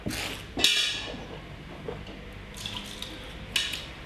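Wet slurping and swishing of red wine in a taster's mouth, air drawn through the wine in a few short bursts, the loudest about a second in.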